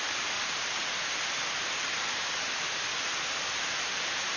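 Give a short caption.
Steady, even hiss on a trail camera's night recording, with no animal sounds or other events standing out.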